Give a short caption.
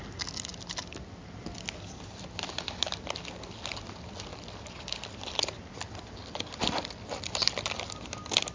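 Plastic snack wrappers crinkling in irregular bursts as they are handled.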